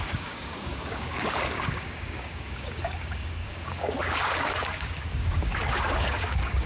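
Small boat moving slowly through shallow, weedy water, with a steady low hum under it and three short rushes of water noise about a second and a half, four and five and a half seconds in.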